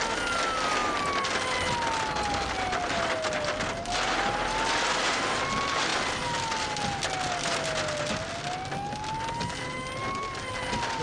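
An emergency vehicle's siren, heard from inside a car, switches just after the start from a fast yelp to a slow wail, its pitch sliding down and back up about every four and a half seconds. Under it runs the steady hiss and patter of heavy rain on the car.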